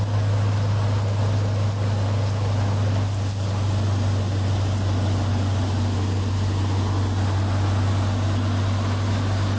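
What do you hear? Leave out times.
Tractor-powered PUNNI multi-crop thresher running under load, driven by a Kubota MU5501 diesel tractor. It keeps up a loud, steady mechanical hum with a constant low drone.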